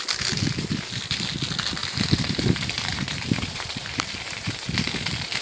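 Steady rush of water, the bamboo bath spout running, with irregular soft thuds of footsteps on dry dirt.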